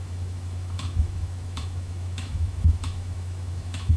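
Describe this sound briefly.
Computer mouse and keyboard clicks: about eight sharp, separate clicks at irregular intervals, with a few low thumps on the desk.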